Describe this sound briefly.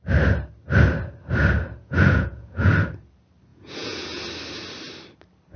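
A person demonstrating the blowing breathing technique for the peak of a labour contraction.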